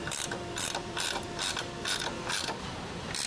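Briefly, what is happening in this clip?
Wrench tightening bolts on a metal light-tower lamp arm.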